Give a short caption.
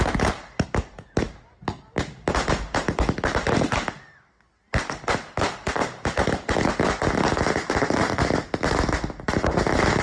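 A long string of firecrackers going off.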